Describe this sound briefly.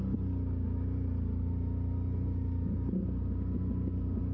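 ATV engine running under way on a rough dirt track.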